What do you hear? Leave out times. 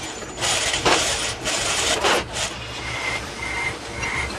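Irregular sharp metal clanks and knocks from steel excavator track chain links and pins being handled and struck, over a steady workshop background noise.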